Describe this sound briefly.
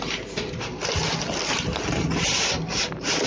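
Plastic wrapping and cardboard rustling and crinkling in irregular handling as a water-filled fish bag is worked loose and lifted out of its shipping box.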